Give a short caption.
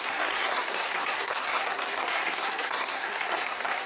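Audience applauding steadily, a dense patter of many hands clapping.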